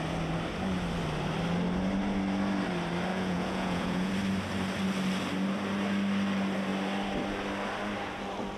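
A 4x4 SUV's engine running hard at high revs as it ploughs through deep mud and water. The engine note climbs about a second in and stays high, over the noise of splashing water and mud.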